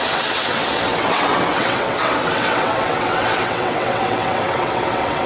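Welding arc crackling on steel plate, cutting off about a second in. A couple of sharp metal clicks follow as the welded steel piece is handled, over a steady background hum.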